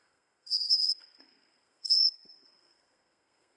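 Dog-training whistle blown twice, two high-pitched single-note blasts about a second and a half apart, the first a little longer and slightly wavering, each ringing on briefly in the building: the stop whistle, the signal for the dog to sit.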